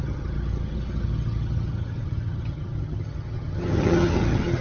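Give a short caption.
The 1996 Mitsubishi Minicab kei truck's small three-cylinder engine idling steadily.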